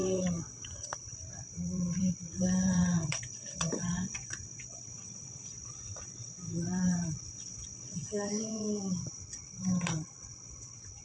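A cricket trilling steadily, with a short low call every few seconds and a few sharp clicks.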